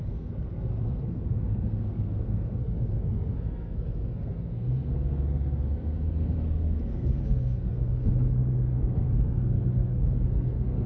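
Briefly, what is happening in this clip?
Car cabin noise while driving on a wet road: a steady low rumble of engine and tyres, the engine's hum stepping up and down in pitch several times.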